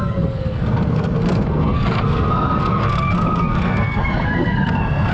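Gerstlauer junior roller coaster train running along its steel track: a steady low rumble with wind buffeting the microphone, and several high-pitched tones over it that rise, hold and fall.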